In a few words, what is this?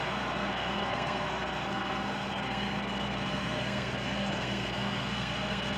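fire truck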